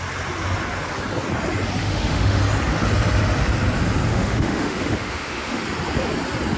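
Road traffic on a busy city street: cars passing, a steady hum with a low rumble that builds in the middle and then eases off. A single short click about four seconds in.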